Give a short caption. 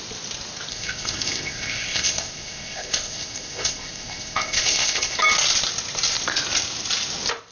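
Lardons sizzling in fat in a stainless steel frying pan, a steady hiss with scattered clicks and clatter.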